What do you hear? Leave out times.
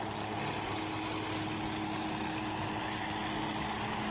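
Red MD 500-series light helicopter hovering low, its turbine engine and rotors running with a steady hum.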